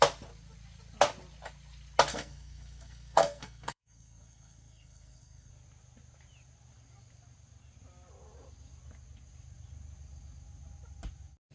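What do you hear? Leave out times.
A run of sharp knocks or taps, growing louder.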